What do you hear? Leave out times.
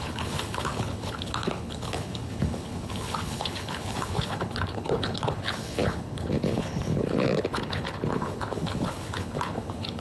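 A Pekingese crunching and chewing dry kibble from a stainless steel bowl: irregular crisp crunches in clusters.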